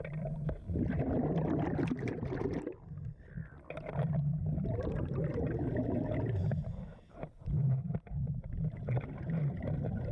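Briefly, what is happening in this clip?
Underwater bubbling and gurgling from a scuba diver's regulator exhaust, coming in long surges with brief lulls in between.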